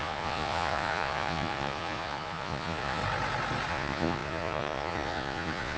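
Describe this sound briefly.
Diesel engines of heavy earthmoving machinery running steadily, with scattered clanks and knocks.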